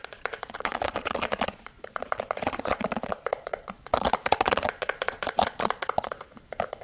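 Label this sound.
hairbrush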